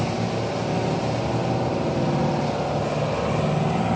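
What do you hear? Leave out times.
Marine diesel engines running.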